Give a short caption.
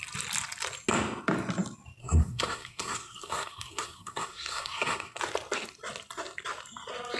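Wire whisk stirring flour and water into a batter in a stainless steel bowl: faint, irregular wet scraping and ticking.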